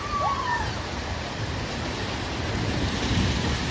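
Steady rushing of water on a speed water slide, growing louder near the end as a rider skims into the run-out and throws up a big spray.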